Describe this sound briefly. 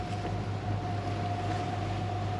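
Passenger boat's engine running steadily under way: an even low drone with a steady whine above it.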